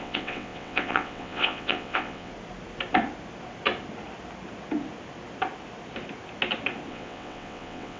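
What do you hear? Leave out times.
A cat pawing and clawing at a cat tree and the ball toy hanging from it: irregular light taps and clicks, coming in quick clusters of a few at a time.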